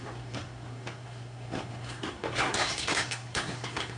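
A person chewing a crunchy chocolate-and-almond Pepero biscuit stick, with crisp crunches that grow louder and closer together from about halfway in. A steady low hum lies underneath.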